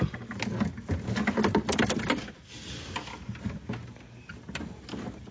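Clicks, knocks and rattles of hands and tools working loose a car's interior wiring, busiest and loudest in the first half, then fainter scattered ticks.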